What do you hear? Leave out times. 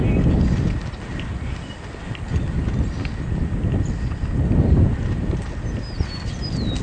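Wind buffeting the microphone.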